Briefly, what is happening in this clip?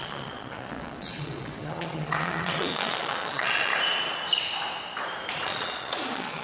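Table tennis ball clicking on rubber-faced paddles and the table during rallies, each hit with a short high ping, in a large hall, with voices talking in between.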